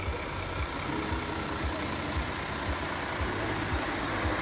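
Heavy diesel truck engine idling steadily: a continuous low rumble with soft low beats about twice a second.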